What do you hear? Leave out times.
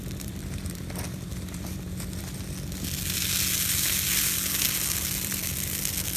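Brush pile of green interior live oak branches burning, crackling and sizzling with scattered sharp pops.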